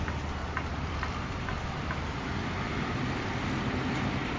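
Steady low engine-like rumble of heavy machinery, with a few faint light clicks over the first two seconds.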